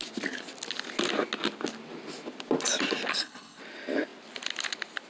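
Handling noise from a hand-held phone camera: irregular sharp clicks and taps with short stretches of rubbing as fingers shift on the device.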